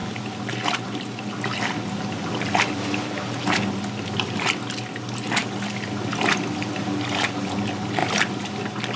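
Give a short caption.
Vintage Sears Kenmore belt-drive top-load washing machine agitating a load of work pants: the motor and drive hum steadily while the agitator churns the water, with repeated splashing and sloshing in the tub.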